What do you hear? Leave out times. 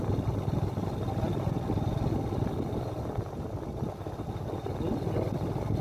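Small motorbike engine running steadily while riding along.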